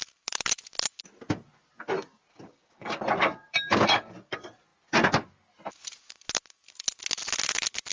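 Hand tools working on the bolts of an aluminum Andersen fifth-wheel hitch base: scattered metal knocks and clinks, a longer scraping clatter with brief ringing about three to four seconds in, and a run of fast clicks near the end.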